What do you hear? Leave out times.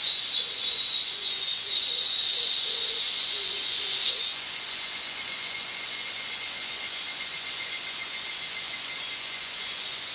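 Cicadas shrilling in a steady high chorus.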